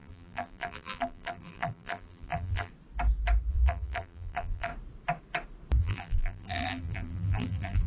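Antique spring-driven mantel clock movement ticking steadily, about four ticks a second, its pendulum just set swinging by hand and the brass gear train running. A low rumble of handling comes in twice.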